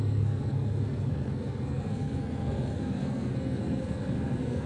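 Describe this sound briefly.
S-Bahn electric commuter train running, heard from inside the carriage.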